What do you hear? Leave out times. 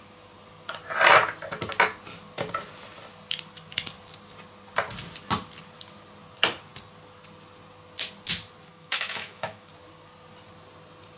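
K'nex plastic parts clicking and snapping as a model is fitted together by hand.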